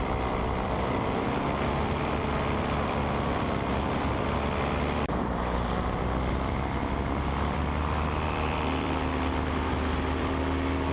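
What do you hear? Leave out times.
Paramotor engine and propeller running steadily behind the pilot in flight.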